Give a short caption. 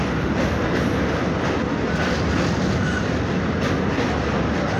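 Passenger train running over a steel truss railway bridge, heard from a carriage window: the wheels on the rails make a steady, loud running noise with faint irregular clicks.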